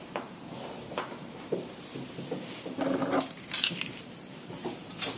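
A bunch of keys jangling in a hand, loudest about three and a half seconds in and again briefly near the end, with a few light knocks before it.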